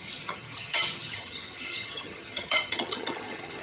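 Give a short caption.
Metal spoon and fork clinking and scraping against a glass bowl of noodle soup.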